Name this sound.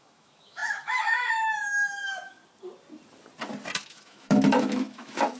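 rooster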